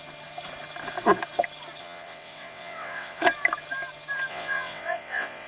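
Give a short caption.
Pool water splashing and sloshing close to the microphone.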